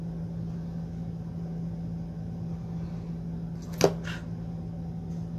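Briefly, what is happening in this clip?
Steady low hum of room tone, with a few sharp clicks and taps from makeup items being handled.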